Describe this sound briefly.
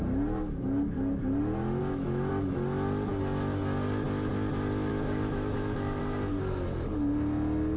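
Car engine heard from inside the cabin, accelerating hard.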